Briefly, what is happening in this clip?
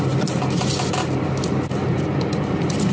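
Small clicks and taps of hands working inside an opened iPhone 11 Pro Max: a plastic opening pick prying at the board connectors and small metal parts handled on the bench.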